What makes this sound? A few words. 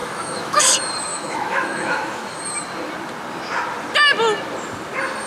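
dog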